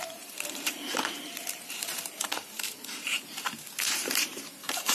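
A thin plastic pry card worked along the glued edge of a Redmi Note 7's back glass: faint crinkling and scattered small clicks as the heat-softened adhesive separates.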